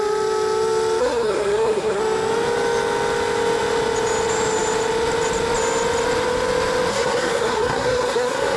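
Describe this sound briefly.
A 260-size FPV quadcopter's electric motors and propellers whine in flight, heard through its onboard camera. The whine is steady and made of two close tones that drift apart and back together.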